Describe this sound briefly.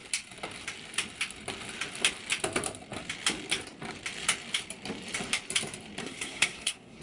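SRAM Apex 1 eleven-speed rear derailleur and chain running over a wide-range cassette as the drivetrain is turned by hand: quick irregular runs of clicks and ticks as the chain shifts from cog to cog, shifting crisply.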